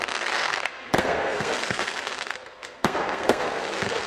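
Hestia Gothic Fire firework going off: a continuous rush of shots and bursts with many small cracks, and two sharp bangs about one and three seconds in.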